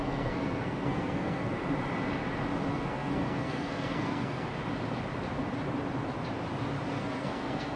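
Steady rumble of a vehicle in motion, with a faint constant hum through it.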